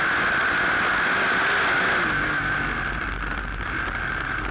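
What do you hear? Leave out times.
Open-wheel dirt-track race car's engine, heard from a camera mounted in the cockpit, running hard through laps of an oval.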